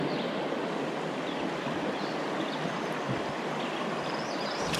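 Shallow river current flowing steadily over a gravel bottom: a soft, even rush of water.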